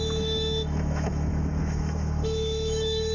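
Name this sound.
UTV engine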